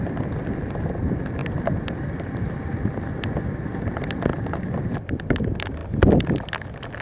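Wind buffeting the microphone over steady rain, with scattered sharp ticks of raindrops striking. The ticks come thicker in the second half, and a louder low gust hits near the end.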